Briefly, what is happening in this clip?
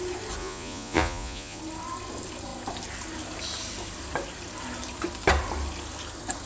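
Spatula stirring a thick chicken curry in a non-stick kadai pan, with a few light knocks of the spatula against the pan over a faint steady sizzle of the simmering gravy.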